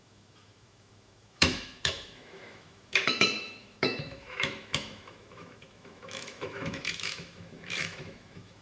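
Small torque wrench tightening a rifle's front action screw: a run of sharp metallic clicks and ratchet ticks, the loudest about one and a half seconds in and a ringing cluster a little after.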